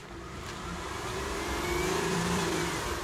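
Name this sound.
SUV engine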